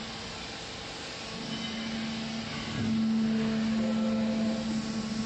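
Hydraulic baling machinery running: a steady low hum over a constant hiss, growing louder about two and a half seconds in.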